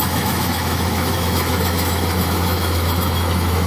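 Kubota DC-105X combine harvester cutting and threshing rice: a steady low diesel engine drone under load, with the continuous rushing noise of the threshing drum and straw blown out of the back.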